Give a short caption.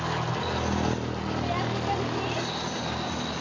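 Motor of a small grinding machine running steadily with a low hum, as a knife blade is worked against its wheel.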